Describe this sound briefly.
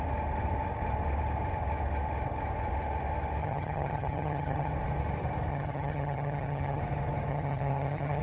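Riding on a small commuter motorcycle (TVS Sport): its engine runs steadily under the road and wind noise.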